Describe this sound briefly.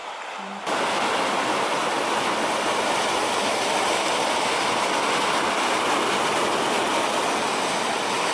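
A faint hiss.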